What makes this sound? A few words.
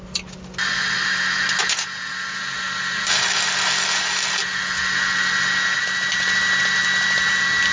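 butane torch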